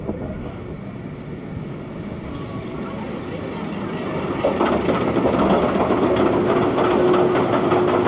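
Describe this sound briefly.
B&M wing coaster train running along the track.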